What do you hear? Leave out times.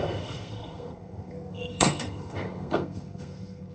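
Kitchenware being handled.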